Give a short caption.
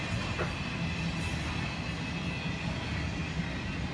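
CSX intermodal freight train rolling past, a steady rumble of container cars on the rails.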